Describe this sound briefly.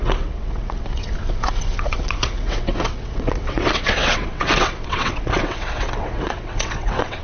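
Close-up crunching and chewing of matcha-coated ice chunks: a dense, irregular run of sharp cracks as the frozen pieces break between the teeth.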